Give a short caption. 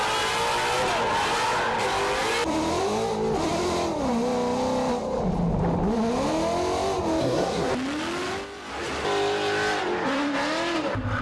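Drifting Ford Mustang's 5.0 Aluminator V8 revving hard, its pitch climbing and dropping again and again, over tire squeal and skidding.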